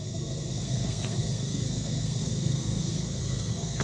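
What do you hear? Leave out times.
Outdoor ambience.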